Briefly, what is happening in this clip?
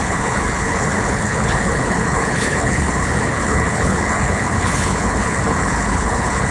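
A steel shovel scrapes as it scoops hot asphalt from a trailer hot box and tips it onto the patch, giving a few short scrapes over a steady mechanical drone.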